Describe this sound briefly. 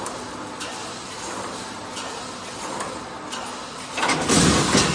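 Automatic wire mesh panel welding machine running.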